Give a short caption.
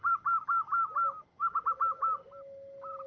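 Zebra dove (perkutut) singing.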